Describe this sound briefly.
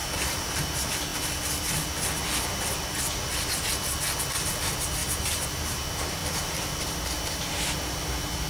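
Bristle paintbrush scrubbing and dabbing paint into plaster rock castings: a long run of quick, dry, scratchy strokes.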